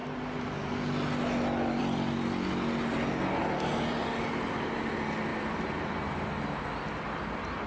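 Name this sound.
road traffic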